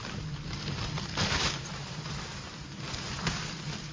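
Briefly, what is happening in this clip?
Machete chopping at cassava stalks.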